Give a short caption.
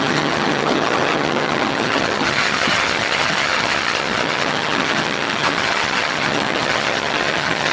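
Breaking ocean surf.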